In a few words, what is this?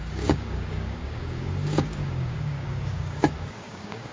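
rumble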